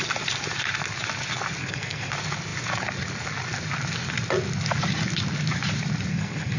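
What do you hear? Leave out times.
Boiled eggs frying in hot oil in a pan over a campfire.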